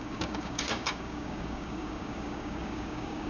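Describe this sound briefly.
Steel hex keys and screwdrivers clinking against each other and the toolbox drawer as they are rummaged through, about ten short, sharp metal clicks in small clusters over a faint steady hum.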